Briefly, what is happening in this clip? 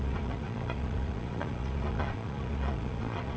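A Grunow 1191 all-wave tube radio's loudspeaker giving off shortwave static and hiss while the dial is tuned across the band.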